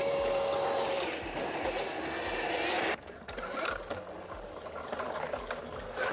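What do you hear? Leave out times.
Honda CRF-E2 electric mini dirt bike riding on dirt.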